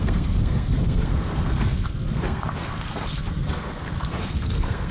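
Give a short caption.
Sea water splashing and swishing around a moving stand-up paddleboard, rising and falling irregularly, with wind rumbling on the microphone.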